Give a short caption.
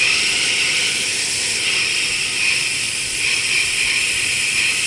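Plasma cutter of an NBC-288 multi-process welder cutting through 12 mm steel plate.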